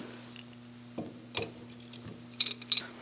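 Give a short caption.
Sheet-metal chip shield scraping and sliding over the cast-iron saddle of a milling machine as it is fitted by hand, with metal-on-metal clinks and knocks.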